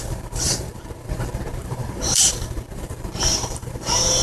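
Small gear motors of a kit robotic arm whirring in short bursts as its gripper is lowered onto a ball, with one sharp click a little past the middle.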